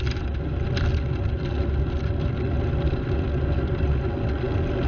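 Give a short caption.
Steady wind and road noise from riding at speed in traffic, with a low rumble and an engine-like hum.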